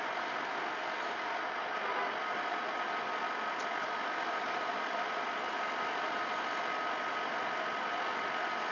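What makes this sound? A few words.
lathe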